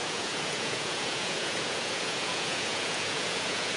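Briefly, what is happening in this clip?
Steady, even hiss of outdoor ambience.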